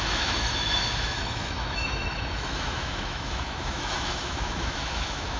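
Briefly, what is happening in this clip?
Freight train of hopper wagons rolling away on a curve: a faint, steady rumble of wheels on rail, with a few brief, thin, high wheel squeals.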